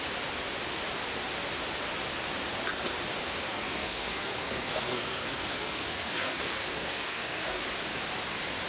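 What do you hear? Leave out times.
Steady night rainforest ambience: a dense, even hiss with a thin, high, steady whine of night insects over it.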